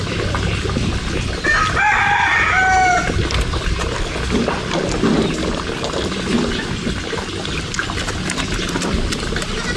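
A rooster crows once, about one and a half seconds in, in several stepped notes that end in a falling tail. A shorter, fainter call follows near the end.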